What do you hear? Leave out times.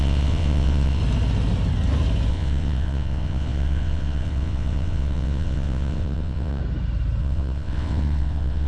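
Harley-Davidson touring motorcycle's V-twin engine pulling away under steady throttle. The engine note dips momentarily as the traction control cuts power while the rear wheel slips on a slick surface.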